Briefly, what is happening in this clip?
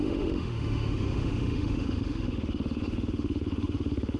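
Yamaha WR250F's single-cylinder four-stroke engine being ridden hard, its pitch repeatedly rising and falling as the throttle is worked on and off, with short drops where the throttle is shut.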